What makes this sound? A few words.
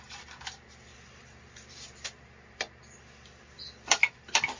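objects clattering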